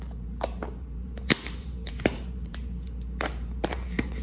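Sharp plastic clicks and taps from a lid being pressed onto a plastic container and the container or baby bottle being handled on a countertop. There are about seven separate clicks, the loudest a snap about one and a half seconds in, over a steady low hum.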